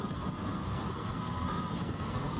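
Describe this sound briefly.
John Deere farm tractor's engine running steadily as it pulls a rotary hay rake through cut grass, a continuous low rumble with a steady whine over it.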